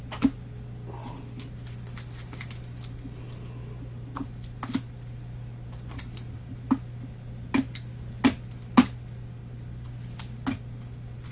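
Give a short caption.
Sleeved trading cards and rigid plastic top loaders being handled and stacked on a table: scattered, irregular light clicks and taps, with a steady low hum underneath.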